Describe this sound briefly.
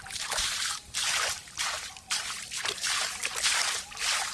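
Shallow water splashing and sloshing in quick, irregular bursts as someone wades barefoot and works through a flooded, grassy field.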